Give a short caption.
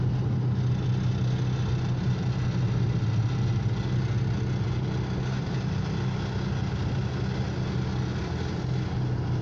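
Motorcycle engine of a Philippine tricycle (motorcycle with sidecar) running steadily while the trike drives along, heard from inside the sidecar cab with road and tyre noise.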